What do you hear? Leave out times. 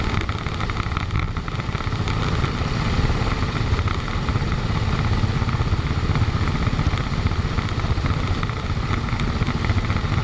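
Vintage airplane's piston engine running steadily as the plane taxis on the ground: a loud, even rumble with no change in pitch.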